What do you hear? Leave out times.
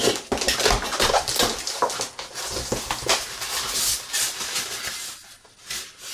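A box and its packaging being opened and handled: irregular rustling and scraping with light knocks.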